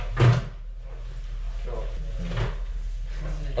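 Voices talking in the background over a steady low hum, with a single loud thump about half a second in.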